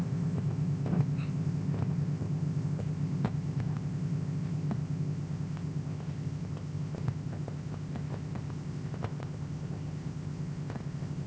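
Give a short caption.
Jet ski engine running at a steady, unchanging speed, with wind buffeting the microphone and the hiss of water over it.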